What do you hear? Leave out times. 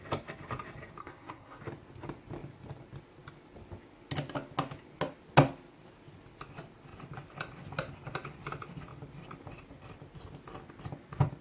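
Small screwdriver turning the corner screws of an Intel NUC mini PC's bottom plate: light ticking and scraping.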